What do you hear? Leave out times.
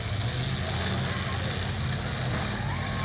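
Demolition derby cars' engines running and revving hard as they manoeuvre and ram each other, their pitch stepping up and down, over crowd voices.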